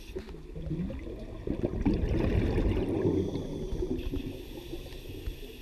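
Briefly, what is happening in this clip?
Muffled water sloshing and bubbling as heard through an underwater camera.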